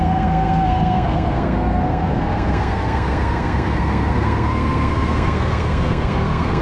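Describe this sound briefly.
Go-kart engine running hard during a race, its note rising and falling continuously as the kart accelerates and slows through the corners.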